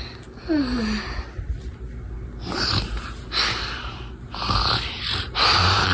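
A child's short falling sigh about a second in, then four noisy breaths about a second apart: pretend tired breathing for the plush.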